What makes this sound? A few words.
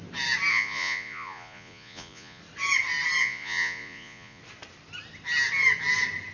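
crow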